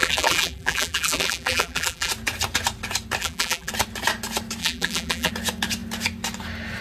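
A tarot deck being shuffled by hand: a quick, uneven run of card clicks and slaps that stops shortly before the end.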